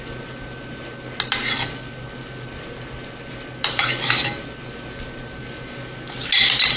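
Metal spoon scraping and clinking against a bowl three times, in short clattering bursts, as thick tomato sauce is scooped out and dolloped.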